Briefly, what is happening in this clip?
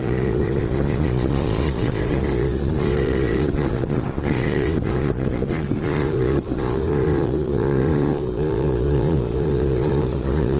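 2003 Kawasaki KLX110 pit bike with a 143cc big-bore kit, its single-cylinder four-stroke engine running hard under the rider. Its pitch climbs and drops back several times as it revs out and shifts up through the gears.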